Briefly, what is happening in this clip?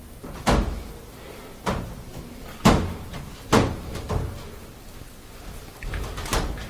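Puppies jostling in a wire dog crate.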